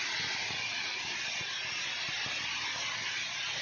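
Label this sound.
spiral seed grader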